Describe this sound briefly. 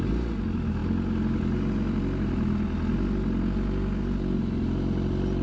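BMW S1000RR's inline-four engine running at low road speed as the bike rolls along.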